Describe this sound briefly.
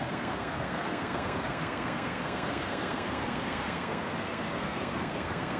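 Waterfall cascading over rock ledges close by: a steady, even rush of water.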